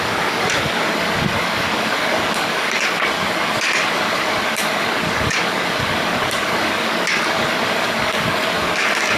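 Hard plastic flower blocks clicking and snapping together as they are fitted and pulled apart by hand: irregular sharp clicks, sometimes in quick pairs, over a steady background hiss.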